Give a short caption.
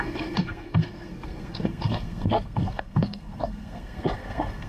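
Plastic spatula scraping and pressing cooked tomato pulp through a plastic sieve set on an enamel pot.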